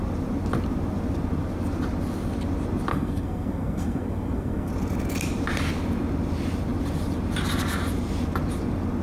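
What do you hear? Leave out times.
Scissors snipping satin ribbon.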